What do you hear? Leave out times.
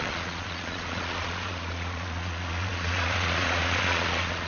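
Small waves breaking and washing up a sandy shore.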